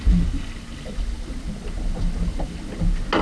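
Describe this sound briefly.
Fishing boat at sea.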